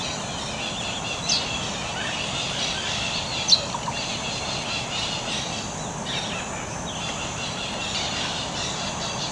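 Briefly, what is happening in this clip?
Outdoor ambience of a steady insect and bird chorus.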